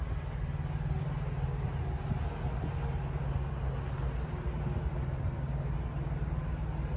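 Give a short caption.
Steady low engine rumble that holds at one pitch, with a fainter outdoor hiss above it.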